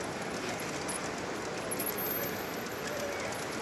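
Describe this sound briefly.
A G scale model coal train of hopper cars rolls past on the track, its wheels making light, rapid clicks over the rails, over the steady murmur of a crowded hall.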